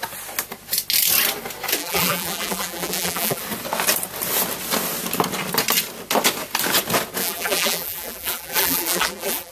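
A large cardboard shipping box being opened by hand: irregular rustling, scraping and tearing of cardboard, with crinkling of crumpled kraft packing paper.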